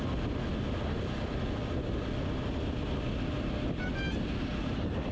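Jawa Classic motorcycle on the move: its engine and exhaust run steadily under a dense rush of wind and road noise. Two short high beeps sound about four seconds in.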